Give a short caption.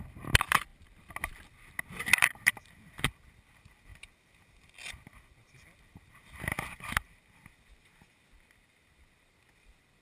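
Rustling and swishing of tall grass and brush as someone walks through dense vegetation, in uneven bursts.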